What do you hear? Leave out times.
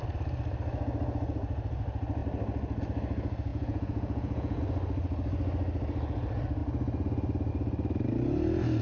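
Off-road vehicle engine running under way, its pitch rising and falling several times as the throttle opens and closes.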